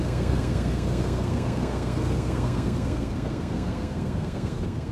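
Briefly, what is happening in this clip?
Piper Aerostar's twin piston engines and propellers running as the plane taxis past.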